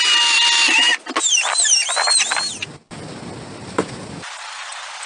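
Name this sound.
angle grinder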